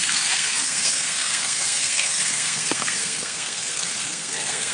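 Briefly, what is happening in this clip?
Heavy monsoon rain pouring steadily onto standing floodwater: a dense hiss of drops splashing on the water, with a few sharper drop hits here and there.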